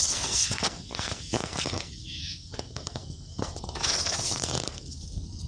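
Footsteps rustling through grass, with irregular scuffs and a few short clicks.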